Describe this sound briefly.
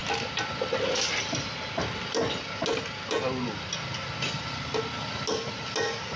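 Hand hammer striking a small steel tool held on the valve guides of a Fuso 6D16 diesel's cast-iron cylinder head: about a dozen sharp metallic taps at an uneven pace, some ringing briefly.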